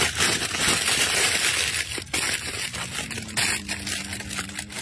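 Aluminium foil crinkling and crackling as hands fold and press a foil-wrapped packet flat, densest in the first couple of seconds, then sparser crackles.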